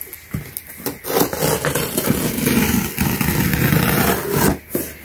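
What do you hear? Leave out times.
A taped cardboard shipping box being handled and opened.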